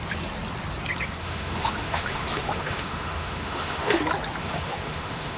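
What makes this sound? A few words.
water splashing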